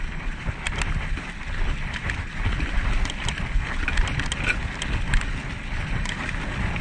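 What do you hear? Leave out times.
A mountain bike rolling along a dirt trail covered in dry leaves, its tyres crunching and hissing through the leaves over a steady low rumble, with frequent small clicks and rattles.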